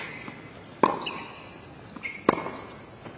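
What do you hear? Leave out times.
A tennis rally on a hard court.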